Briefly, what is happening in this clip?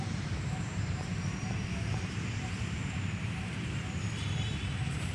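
Steady low outdoor rumble, like distant traffic, with faint high chirps and short whistles above it.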